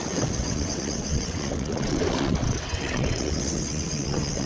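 Wind buffeting the microphone over choppy sea water sloshing by a boat's hull.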